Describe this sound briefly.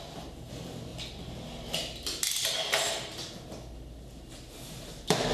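Cardboard box being slit open with a box cutter and its top flaps pulled apart: a series of irregular scrapes and rustles.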